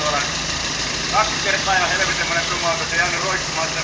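Compact 4x4's engine running steadily at low revs as the vehicle crawls down a muddy track.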